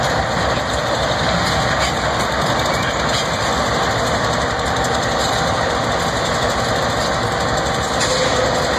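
CSX and Union Pacific diesel freight locomotives idling, a steady low engine rumble with a faint steady whine that drops in pitch near the end.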